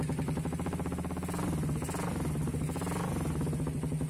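Suzuki Satria FU's 150 cc single-cylinder four-stroke engine running through a WRX K3 aftermarket muffler, with a brief throttle blip about two seconds in. The exhaust note is tinny ("cempreng") because the muffler's glasswool packing is worn out after about eight months.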